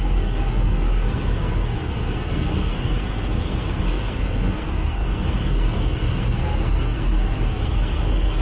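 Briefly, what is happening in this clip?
Steady low rumble and hiss of background noise, with no speech.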